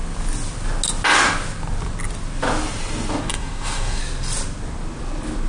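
Rustling and handling noise with a few scattered sharp clicks, from people getting laptops out of bags and opening them. The loudest is a brief rustle about half a second in.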